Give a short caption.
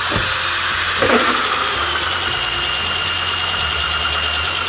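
Milwaukee drill driving a 2¾-inch hole saw through the sheet-metal back wall of a truck cab.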